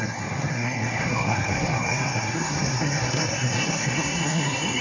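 Jet dragster's turbine engine running on the spot with its afterburner lit: a loud, steady rumble under a high turbine whine that rises slowly in pitch.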